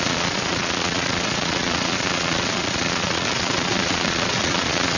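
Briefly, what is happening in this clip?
Steady crowd noise from spectators cheering during a swim race, filling an indoor pool hall.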